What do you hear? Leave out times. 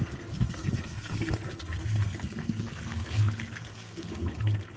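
Hand-washing clothes in a basin of soapy water.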